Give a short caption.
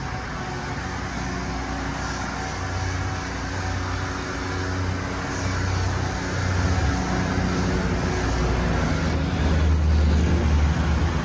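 Emergency-vehicle sirens in a parade.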